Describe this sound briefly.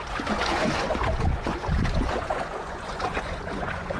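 Small waves splashing and lapping against riprap rocks at the water's edge.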